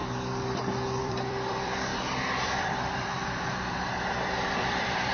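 Steady drone of a motor running with a low hum, and a single light knock about a second in.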